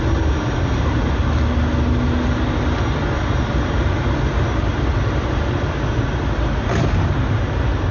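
Steady low rumble of road traffic, with one sharp knock about six and a half seconds in.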